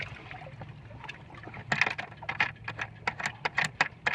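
Small metal hardware being handled: a run of sharp, irregular clicks and rattles, several a second, starting about two seconds in, over a low steady background rumble.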